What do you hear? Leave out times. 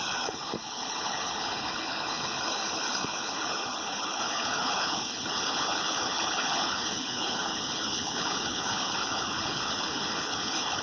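Gas welding torch flame hissing steadily as it heats a brass lota for a joint.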